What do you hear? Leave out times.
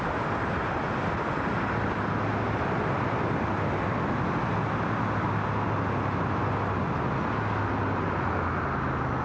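Royal Enfield Interceptor 650's parallel-twin engine running while the motorcycle cruises, under heavy wind and road noise.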